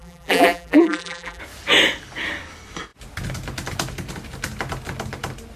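A man coughs and clears his throat a few times. Then, about two and a half seconds in, fast typing on a laptop keyboard starts: a quick, even patter of key clicks.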